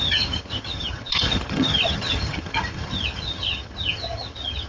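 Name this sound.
bird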